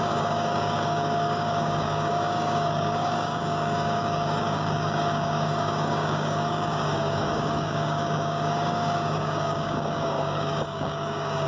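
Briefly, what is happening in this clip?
Kubota compact diesel tractor running steadily as it drives, heard from the operator's seat.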